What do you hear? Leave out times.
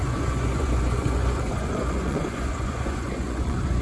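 Motorcycle engine running steadily while riding, under a steady rush of wind and road noise.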